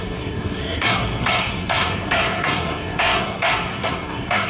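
Repeated sharp knocks at an even pace of about two a second, beginning about a second in, over steady street background noise.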